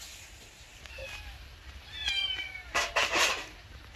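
Black kitten meowing several times: a faint call about a second in, a clearer meow just after two seconds, then a louder, rougher one around three seconds.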